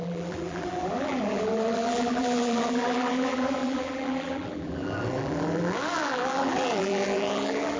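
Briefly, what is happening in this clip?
Sport motorcycle engines accelerating hard through the gears: the pitch climbs steeply, holds high.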